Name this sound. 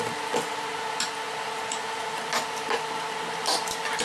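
canvas stretching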